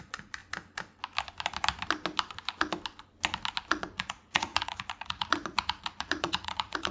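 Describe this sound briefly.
Typing on mechanical keyboards.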